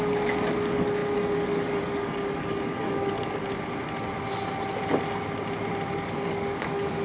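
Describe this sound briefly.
Cabin noise inside an Airbus A320 on its landing rollout.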